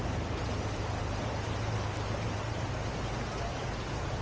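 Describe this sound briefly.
Ocean surf washing onto a sandy beach.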